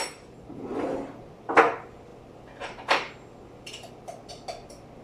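Kitchen clatter of things handled at a counter while coffee is made: a handful of separate knocks and clunks, the loudest about one and a half seconds in, then a quick run of light clicks around three and a half seconds in.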